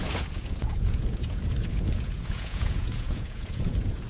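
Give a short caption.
Wind rumbling on the microphone, with water splashing and dripping a few times as a cast net full of bait fish is pulled up out of the water beside the boat.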